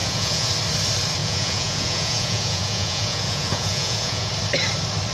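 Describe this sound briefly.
Dry beef and potato curry sizzling in a non-stick pan as a wooden spatula stirs it, over a steady low hum.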